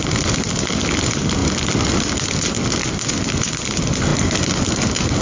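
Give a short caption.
Bonfire of pruned olive branches and leaves burning, with a steady rush of flame and many sharp crackles and pops throughout.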